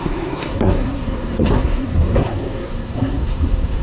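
Three dull thuds, evenly spaced under a second apart, then a louder thud near the end, over a faint steady low hum.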